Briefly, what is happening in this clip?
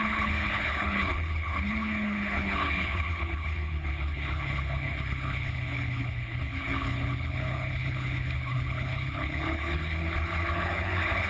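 Motorcycle engine on track, heard from a camera mounted on the bike, its pitch rising and falling with the throttle.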